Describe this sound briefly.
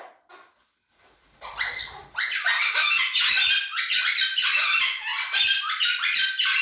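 Cuban Amazon parrots calling loudly.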